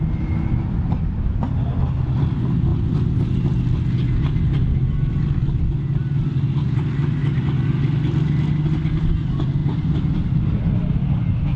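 Volvo BM 810 Turbo tractor's turbocharged diesel engine running steadily at an even pitch, pulling a mounted plough.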